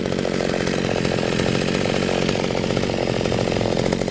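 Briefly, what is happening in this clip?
McCulloch Mac 120 two-stroke chainsaw running, idling with a few short throttle blips.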